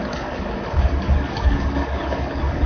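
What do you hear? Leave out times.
Close-miked eating of ramen noodles: chewing and wet slurping sounds, with a few sharp clinks of a metal fork and spoon against the bowl.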